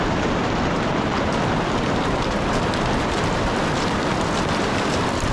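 Steady rushing noise of rain together with a fast, swollen river, with faint scattered ticks of falling drops.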